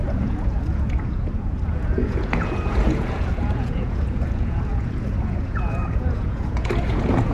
Novigrad, Croatia - three round and two square holes
sounds of sea with evening city hum, steps, small owl, seagulls ... at the edge of small concrete pool
13 July 2013, 22:00